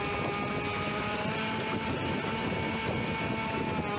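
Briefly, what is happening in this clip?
Kyosho RC jet ski's electric motor and jet pump whining steadily over rushing water.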